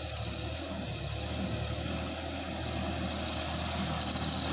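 Sonalika DI 50 RX tractor's diesel engine running steadily while it works through a flooded, muddy paddy field. It grows a little louder as it comes closer.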